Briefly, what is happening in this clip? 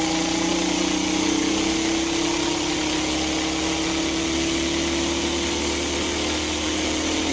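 Duromax 440cc 18 hp single-cylinder small engine driving a car under load. Its pitch breaks off and comes back several times as the gears are changed.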